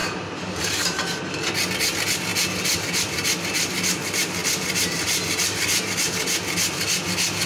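Peeled potato being grated on the coarse side of a stainless steel box grater: a scraping stroke repeated about three to four times a second, settling into a steady rhythm about one and a half seconds in.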